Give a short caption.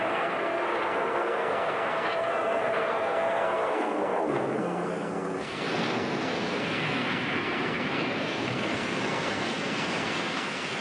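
Aircraft engines running loudly on an old film soundtrack.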